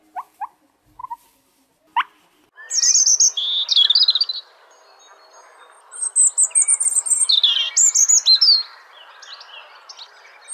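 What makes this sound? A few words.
animals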